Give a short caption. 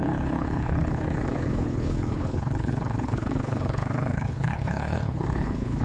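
ATV engines running hard on a dirt trail, the pitch rising and falling with the throttle and dipping briefly a few times as the rider lets off.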